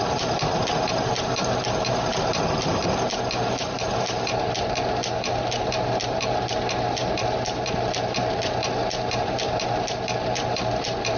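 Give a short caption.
Small metal lathe running with its chuck spinning, a steady hum with a rapid, even ticking, while the tool turns the threads off a bolt.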